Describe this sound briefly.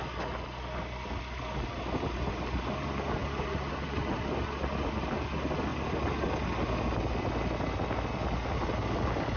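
Honda Shine SP 125 motorcycle's single-cylinder engine running steadily, with wind noise on the microphone.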